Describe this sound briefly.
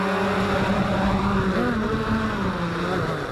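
Electric motors and spinning rotors of a small home-built flying machine running with a steady hum.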